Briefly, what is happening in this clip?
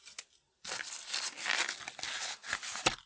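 Nylon pencil case being handled, its fabric rustling and crinkling.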